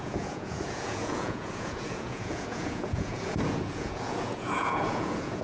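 Whiteboard being wiped with a cloth duster: faint, repeated rubbing strokes across the board, with a couple of light taps.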